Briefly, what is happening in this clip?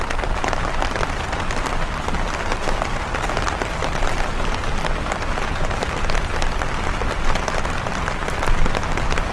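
Heavy rain falling steadily: a dense, even patter of many separate drop hits.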